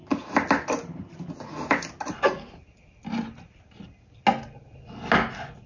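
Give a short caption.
Chef's knife slicing a raw carrot into sticks on a wooden cutting board: irregular knocks of the blade cutting through onto the wood, coming in quick clusters with short pauses between them.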